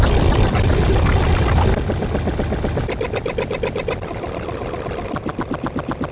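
A dense jumble of many overlapping video soundtracks playing at once, with an engine-like rapid pulsing in two stretches in the second half.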